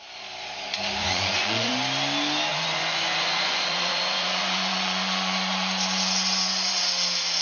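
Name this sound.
rotary tool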